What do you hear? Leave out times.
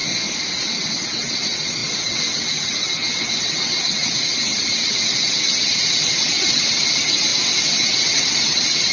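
Steady outdoor insect chorus: a continuous high-pitched drone with a fainter, lower steady tone beneath it.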